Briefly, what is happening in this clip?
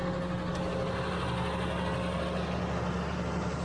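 A motor vehicle's engine running steadily under way, a continuous drone with a strong low hum.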